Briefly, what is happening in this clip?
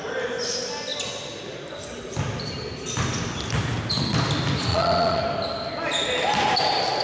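Basketball game sounds in a large gym: a basketball bouncing on the hardwood court in irregular dribbles, with short high sneaker squeaks and players' voices calling out, all with hall echo.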